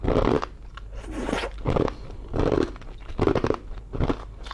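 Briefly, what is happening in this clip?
Close-miked crunching of a thin hollow ice shell being bitten and chewed: sharp cracks as the ice breaks.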